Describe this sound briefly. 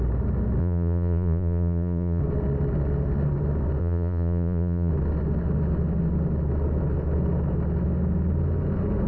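Snowmobile engine running at speed, loud and steady, its pitch shifting up and down now and then with the throttle.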